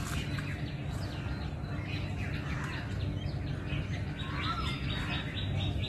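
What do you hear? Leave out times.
Birds calling.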